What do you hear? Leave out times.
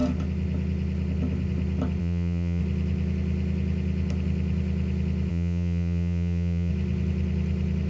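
Vehicle engine idling with a steady low hum.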